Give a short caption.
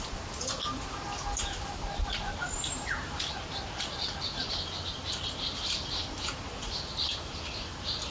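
Soft scattered clicks and smacks of people eating rice by hand from banana-leaf plates, with a couple of short falling bird chirps.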